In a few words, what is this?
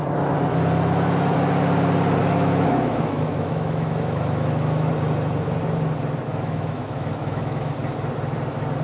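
lawn tractor engine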